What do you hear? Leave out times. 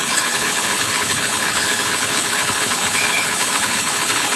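Horizontal metal-cutting band saw running, its blade cutting through stainless steel stock with a steady grinding hiss and a faint whine.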